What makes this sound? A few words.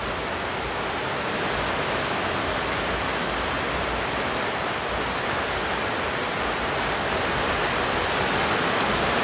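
rain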